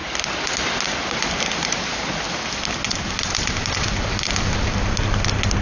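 Wood campfire crackling, with sharp pops coming at irregular intervals.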